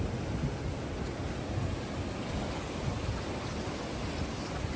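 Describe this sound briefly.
The Kunhar River running high and fast over rapids: a steady rush of white water breaking over rocks, with a deep rumble underneath.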